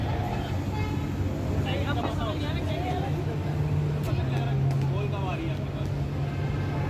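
A steady low hum under voices in the background, with a few short, sharp knocks about four and four and a half seconds in.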